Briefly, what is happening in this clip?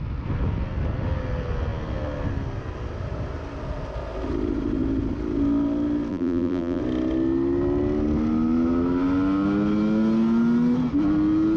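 Two-stroke Beta RR enduro motorcycle engine accelerating hard up through the gears. Its pitch rises in each gear and drops back at each shift, again and again.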